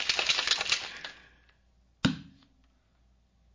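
Plastic shaker bottle of chocolate drink mix and almond milk being shaken hard, a rapid rattling slosh lasting about a second and a half. About two seconds in comes a single sharp snap as the flip-top lid is opened.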